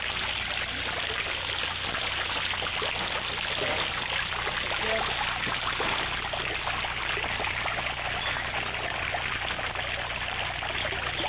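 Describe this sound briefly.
A steady, even rushing hiss with a faint low hum beneath it and no distinct events.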